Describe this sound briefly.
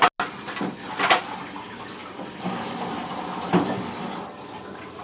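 Kitchen clatter: scattered knocks and clanks of pans and utensils over a steady background noise.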